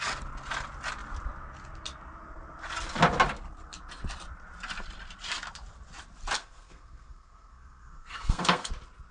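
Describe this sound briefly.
Long-handled shovel scraping and scooping dirt and stones from rubble.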